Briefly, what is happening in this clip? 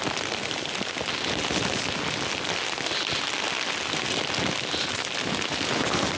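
Heavy rain pouring down in a dense, steady hiss.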